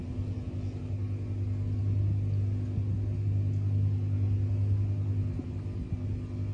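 A motor running steadily with a low, even hum, fading away about six and a half seconds in.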